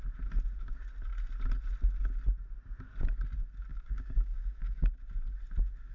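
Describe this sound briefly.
Giant Glory downhill mountain bike descending a rough dirt trail, heard through a helmet-mounted GoPro Hero 3 Black: heavy wind rumble on the microphone with constant rattles and knocks from the bike and tyres over the ground.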